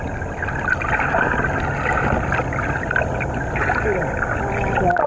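Swimming-pool water heard through a submerged camera: a steady muffled rumble and hiss, with a few louder splashes and knocks near the end.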